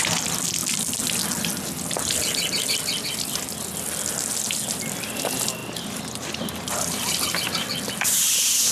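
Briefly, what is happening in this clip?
Water sprayed from a sprayer wand onto freshly colour-washed stamped concrete in a quick run of short hissing bursts, wetting the surface to spread the pigment evenly.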